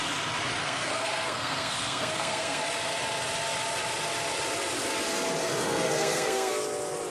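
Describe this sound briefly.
Reading & Northern 425, a 4-6-2 Pacific steam locomotive, blowing its steel Reading six-chime whistle in a long chord as it approaches.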